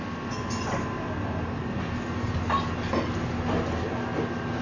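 Wire whisk beating egg yolks in a stainless steel bowl, clinking and scraping against the metal, with a few sharper clicks, over a steady mechanical hum.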